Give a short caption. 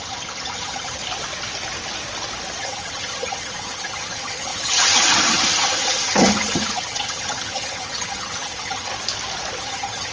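A shallow rocky creek trickling steadily.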